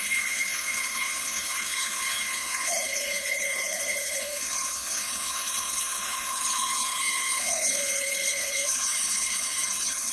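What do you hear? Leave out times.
Small Axminster bandsaw running steadily while its blade rips a long taper along a hardwood piece fed on a taper jig.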